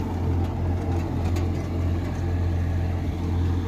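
John Deere 5060E tractor's turbocharged diesel engine running steadily under load, together with the churning of the 8-foot Landforce super seeder it drives through rice stubble. The engine drone holds an even pitch without labouring.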